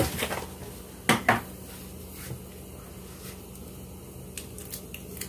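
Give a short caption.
Small kitchen handling noises: a flurry of rustles and light clicks.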